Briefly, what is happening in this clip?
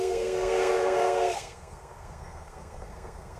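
Steam whistle of a C10 tank locomotive blowing one long, steady chord that grows louder and breathier with steam hiss.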